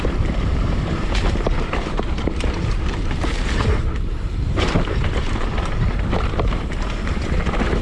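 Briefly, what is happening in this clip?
Downhill mountain bike riding a rough trail: wind buffeting the microphone, tyres on dirt and the chain and frame rattling over bumps.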